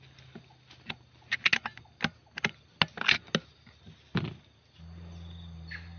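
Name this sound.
camera handling noise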